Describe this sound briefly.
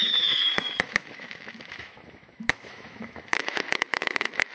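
Aerial fireworks display: sharp shell reports go off over a dense, shrill sound full of falling pitches.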